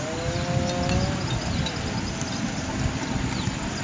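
Water buffalo lowing once: a single drawn-out call that rises in pitch and then holds for over a second, over a steady low rumble.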